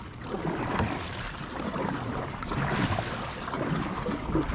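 Double-bladed kayak paddle strokes splashing through the water as a fishing kayak is paddled along, with wind rumbling on the microphone.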